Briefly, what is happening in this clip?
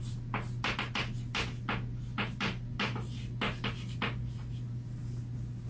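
Chalk writing on a blackboard: a long series of sharp clicks and taps as the chalk strikes and strokes the board, irregular and in places in quick runs, over a steady low hum.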